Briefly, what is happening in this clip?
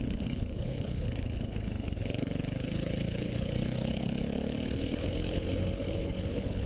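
KTM 450 XC-W's single-cylinder four-stroke engine running under throttle.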